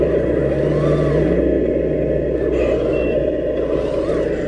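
Radio-controlled 8x8 wrecker truck driving through snow, with a steady truck-engine rumble. A faint whine rises and falls twice as it moves.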